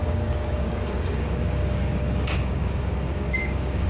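Dover traction elevator car travelling, a steady low rumble with a faint hum inside the cab. A short high beep sounds about three and a half seconds in, and a brief click about two and a half seconds in.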